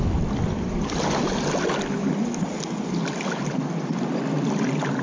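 Outdoor riverside ambience: wind buffeting the microphone, easing about half a second in, under a steady hiss with a few faint clicks.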